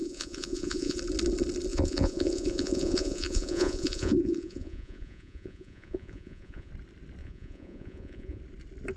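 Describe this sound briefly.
Muffled underwater sound heard through a camera's waterproof housing: a low rumble of moving water with scattered sharp clicks and crackles.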